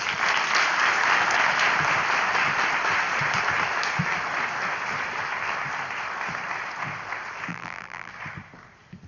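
An audience applauding, building quickly at the start, holding steady, then dying away about eight and a half seconds in.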